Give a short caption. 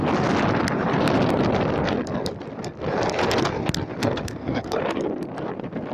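Strong storm wind buffeting a phone's microphone.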